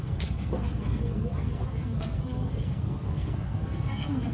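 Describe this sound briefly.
Indistinct distant human voices over a steady low outdoor rumble.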